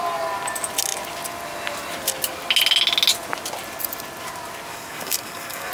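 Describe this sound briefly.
Small metallic clicks and taps of hand tools working on the rocker arms of an LS3 V8 engine.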